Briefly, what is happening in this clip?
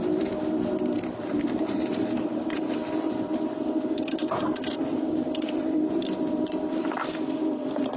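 Clicks, taps and rattles of hands working a small plastic-and-metal cabinet exhaust fan, its screws, cable and zip tie, as the fan is taken apart and flipped over to reverse its airflow. A steady low hum runs underneath.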